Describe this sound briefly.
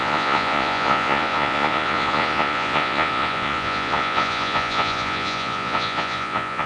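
BR Standard Class 4MT 2-6-4 tank engine and its coaches passing, the wheels clicking over the rail joints, with a steady high-pitched ring. It grows louder, is loudest as the engine goes by and fades away as the coaches draw off.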